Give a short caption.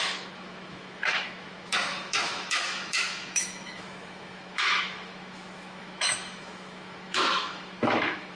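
Hammer striking a screwdriver set against the hinge rivets of a rusty steel toolbox tray, to knock the hinge arms off.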